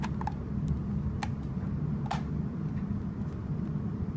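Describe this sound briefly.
Sharp plastic clicks and taps at irregular intervals.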